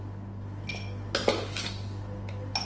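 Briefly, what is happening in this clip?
Utensils and dishes clinking and knocking against ceramic bowls in a series of irregular short clinks, two of them ringing briefly.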